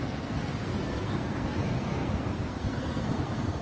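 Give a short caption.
Steady low rumble mixed with wind buffeting the microphone, without a clear start, stop or rhythm.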